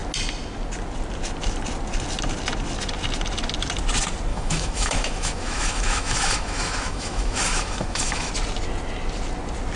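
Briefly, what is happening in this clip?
Small retaining screw on a car's clock spring unit being fitted and driven in by hand: scattered light clicks and taps of the screwdriver and parts, with a few sharper clicks.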